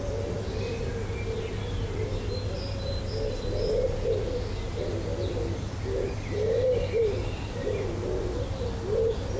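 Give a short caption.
Dawn chorus of wild birds.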